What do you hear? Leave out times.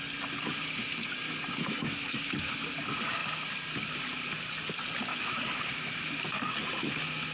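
Kayak paddling through floodwater: the paddle dips and splashes now and then, and water washes along the plastic hull.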